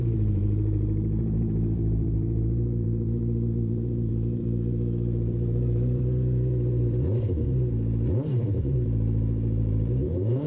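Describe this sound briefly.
Honda CBR650R's inline-four engine, just started, settling from a fast idle to a steady idle.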